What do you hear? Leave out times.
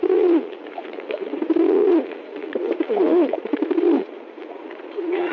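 Rock pigeons cooing.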